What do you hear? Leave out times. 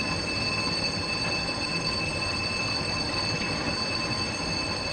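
A mass of flood debris (wrecked wooden houses, roofs and timber) grinding and crunching together as the water pushes it along: a loud, unbroken din with a steady high squeal running through it.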